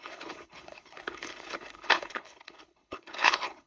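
Packaging crinkling and rustling as a small box of markers is handled, in irregular bursts with the loudest crinkles about two seconds in and again near the end.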